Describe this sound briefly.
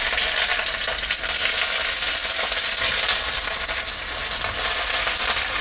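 Parboiled onion pieces hitting hot oil in a kadhai and frying.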